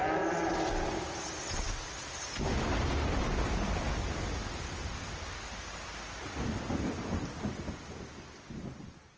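Heavy rain with thunder: a sudden loud thunderclap about two and a half seconds in that rumbles away, preceded by a brief bull's bellow at the start. The sound fades out to silence just before the end.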